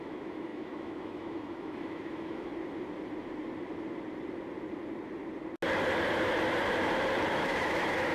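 Loud, harsh noise of heavily effect-processed audio, with no clear tune or voice. It cuts out for an instant about five and a half seconds in and comes back louder and brighter.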